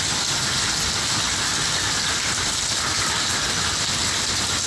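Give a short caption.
Heavy rain pouring steadily onto flooded paved ground and puddles: a constant hiss dotted with many small ticks of falling drops.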